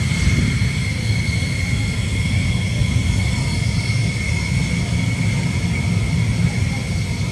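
F-16 fighter jet's turbofan engine (GE F110) running at a steady pitch, a low rumble under a high, even whine.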